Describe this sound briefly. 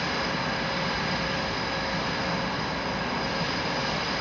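F/A-18F Super Hornet jet engines (twin General Electric F414 turbofans) running on the flight line: a steady rush with a high whine.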